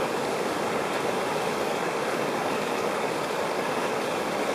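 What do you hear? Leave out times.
Whitewater pouring over a weir: a steady, full rush of falling and churning water.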